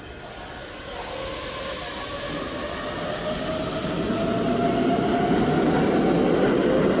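Keikyu 600 series electric train pulling away from the platform: its motor whine slowly rises in pitch while the running rumble grows steadily louder as it gathers speed.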